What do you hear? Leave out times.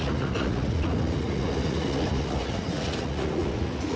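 Container wagons of a freight train rolling past close by: a steady rumble of wheels on rail with scattered clacks and knocks.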